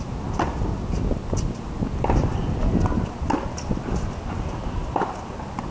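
Tennis ball struck back and forth in a rally: four sharp racket pops about one and a half seconds apart, the loudest about three seconds in.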